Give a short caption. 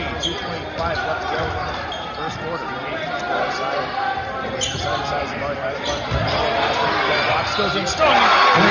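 Gym crowd noise during a basketball game: spectators yelling and calling out, with a basketball bouncing on the hardwood floor.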